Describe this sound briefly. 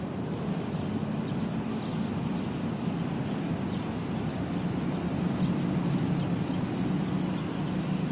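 Steady outdoor ambience.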